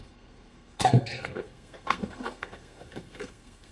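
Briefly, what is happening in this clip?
Hands working a clump of wet sand slime in a plastic tub: irregular squishes, rustles and knocks against the tub.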